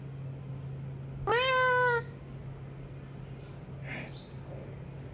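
Indian ringneck parakeet giving one loud, drawn-out call of under a second, then a shorter, fainter call about two seconds later.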